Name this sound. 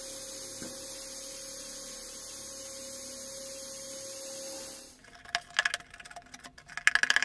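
electric motor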